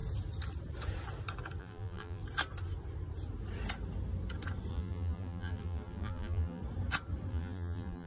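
A handful of sharp, irregular metallic clicks as a ratchet and hex socket are fitted onto a gearbox filler plug and worked, over a low steady hum.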